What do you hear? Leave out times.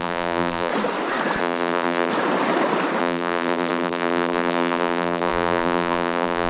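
River current rushing steadily, an even wash of running water that swells a little now and then.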